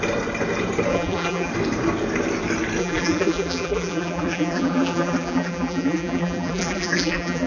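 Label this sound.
liquid pouring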